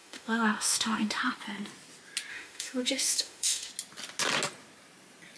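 A woman's voice speaking softly, in short low phrases, with two sharp clicks about three and a half and four and a half seconds in.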